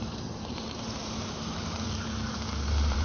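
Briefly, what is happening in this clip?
Rub-coated racks of lamb searing in hot oil in a smoking cast iron skillet, a steady sizzle.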